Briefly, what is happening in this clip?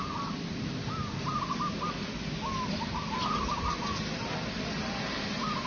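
Many caged zebra doves (perkutut) singing at once, their short rolling cooing phrases overlapping almost without a break.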